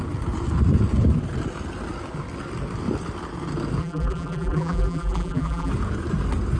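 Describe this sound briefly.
Low rumble of wind buffeting the phone's microphone over outdoor street noise.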